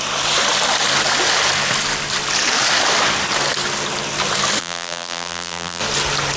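Small waves washing on a sandy shore and a hooked fish splashing at the surface as it is reeled into the shallows, with the loudest surge of water about two and a half seconds in.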